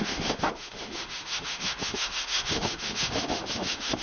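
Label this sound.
hand saw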